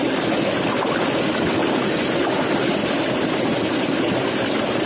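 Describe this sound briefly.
Steady rushing and splashing of a forest waterfall.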